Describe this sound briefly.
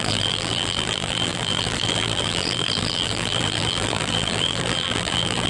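Outdoor rural ambience: continuous small chirps of birds and insects, over a steady high insect whine. A few sharp clicks stand out.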